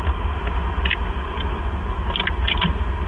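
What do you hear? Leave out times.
Barn owl biting and pecking at a cabled plastic fixture, its beak making a scatter of sharp clicks and taps.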